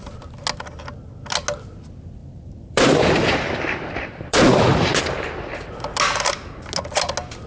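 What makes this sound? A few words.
gunshot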